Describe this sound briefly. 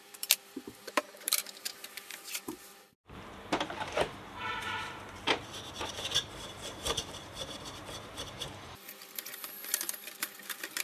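Small brush scrubbing and scraping grime off the plastic and metal parts inside an Epson inkjet printer: a continuous dry scratching with many small clicks and taps.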